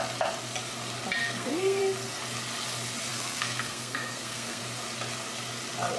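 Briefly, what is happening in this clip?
Chopped onions, tomatoes and jalapeños sizzling in oil in an enamelled Dutch oven, stirred with a wooden spatula. The sizzle is a steady hiss.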